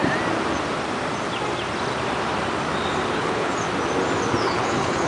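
Steady outdoor background noise with faint high-pitched bird chirps, a short warbling run of them about three and a half seconds in.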